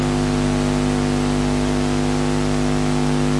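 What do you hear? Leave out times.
Steady electrical hum, several even tones stacked one above another, over a constant hiss: no sound from the scene itself.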